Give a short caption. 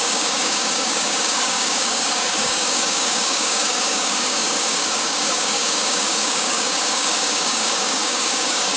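Waterfall pouring down a rock face and splashing onto the rocks below: a steady, even rush of falling water.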